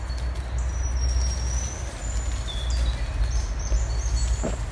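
Small birds giving thin high chirps and short whistles, over a steady low rumble.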